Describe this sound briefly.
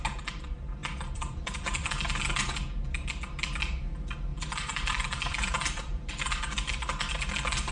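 Typing on a computer keyboard.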